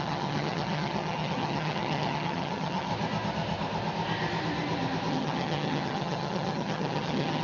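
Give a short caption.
A small engine running steadily at idle, with an even pulsing beat.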